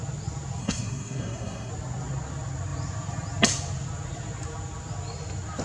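Three sharp clicks or snaps, the loudest about halfway through, over a steady high insect whine and a low rumble.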